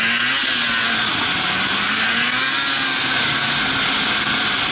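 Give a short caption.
Snowmobile engine running under way, its pitch rising and falling with the throttle several times, over a steady rushing noise.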